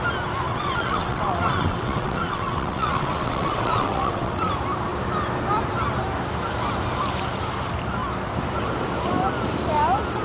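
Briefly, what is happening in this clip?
A flock of birds calling continuously and faintly: many short overlapping calls.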